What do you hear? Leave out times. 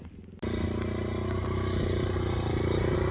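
Quad bike engines: one quad revving up and down as it rides the sand dunes, over a steady low engine drone.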